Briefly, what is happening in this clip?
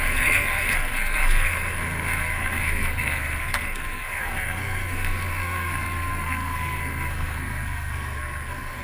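Touring motorcycle riding along a road: wind rushing over the fairing and microphone, with the engine's low drone underneath. The drone drops away briefly a few times.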